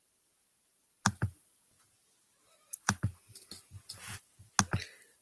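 Sharp computer pointer clicks, mostly in quick pairs: one pair about a second in, another about two and a half seconds in followed by a few lighter ticks and a brief rustle, and a last pair about four and a half seconds in.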